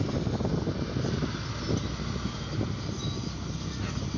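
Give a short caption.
Hitachi EX200 hydraulic excavator working: its diesel engine runs steadily under load while the bucket digs into and dumps dry soil, with continual clatter.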